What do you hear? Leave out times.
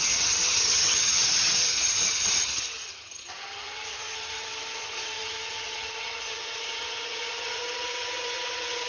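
A few faint metal clicks and taps.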